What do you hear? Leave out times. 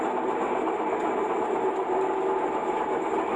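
Electric vegetable slicer machine running steadily, its motor and spinning cutter slicing whole onions fed through the hopper into rings, with stretches of louder rasping cutting noise.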